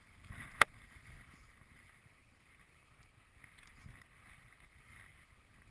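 Skis sliding and scraping over packed snow, a steady swishing noise, with a single sharp click about a second in.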